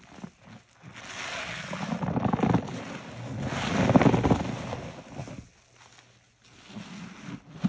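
A detergent-soaked sponge squeezed in rubber-gloved hands, in dry squeezes: a long crackling squish that swells about a second in, is loudest near four seconds and fades, with shorter crackles near the end.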